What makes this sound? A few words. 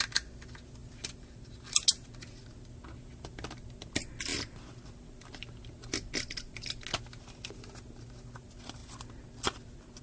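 paper handling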